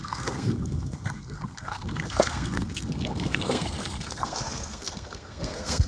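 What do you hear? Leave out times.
Canoe being paddled: paddle strokes and water splashing against the boat.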